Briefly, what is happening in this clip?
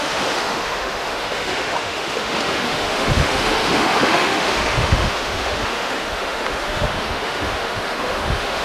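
Small waves washing onto a sandy shore.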